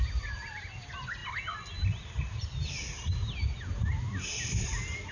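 Many birds chirping and whistling, their calls gliding up and down, over irregular low rumbling bumps and a few short stretches of high hiss.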